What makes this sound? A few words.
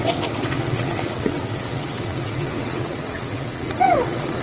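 monkey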